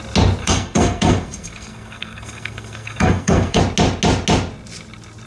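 Rubber mallet striking a flat screwdriver set against the centre of a rear brake-drum hub, hammering it in to work the hub's dust cap loose. Four sharp blows, a short pause, then six quicker blows.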